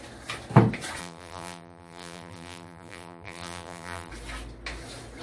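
Wooden spatula stirring sauce in a wok, with faint scraping strokes over a low steady hum. A single sharp knock sounds about a second in.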